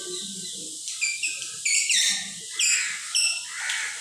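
Chalk squeaking on a blackboard while writing: about six short, high-pitched squeals over two and a half seconds, each bending upward.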